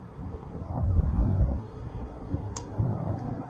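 Low, distant rumble of a jet airliner passing high overhead, swelling and easing, with a couple of faint clicks near the end.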